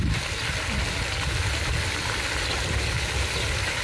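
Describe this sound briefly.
Pond fountain spraying, its water splashing back down into the pond as a steady hiss.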